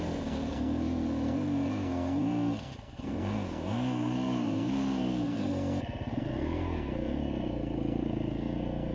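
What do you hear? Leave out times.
Dirt bike's four-stroke single-cylinder engine (2015 Husqvarna FE 350) revving up and down continuously while riding.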